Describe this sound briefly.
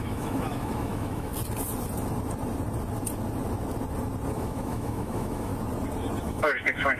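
Steady road and engine noise inside a moving Ford patrol car's cabin.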